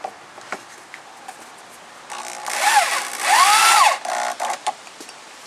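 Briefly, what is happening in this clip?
Corded electric drill driving screws into pine boards, run in two bursts.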